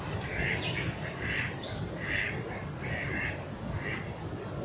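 Harsh bird calls repeated in a steady series, a short call roughly every half second, over a low steady background rumble.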